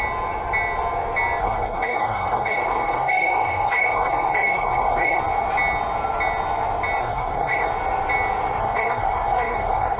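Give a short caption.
Sound decoder of an HO scale Erie Lackawanna SDP45 diesel locomotive.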